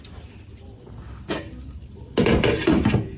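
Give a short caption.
A stainless steel pot of broth simmering on a stovetop, with scattered light clinks and knocks of a utensil against the pot.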